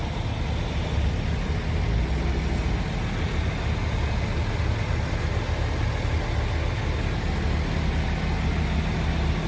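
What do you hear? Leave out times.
Scania R tractor unit's diesel engine idling steadily, a constant low hum.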